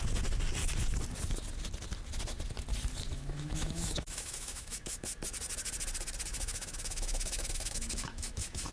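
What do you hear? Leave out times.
Gloved hands rubbing and dabbing a cloth pad, scratching and scraping against leather and a metal tin, with stretches of fast, even rubbing strokes.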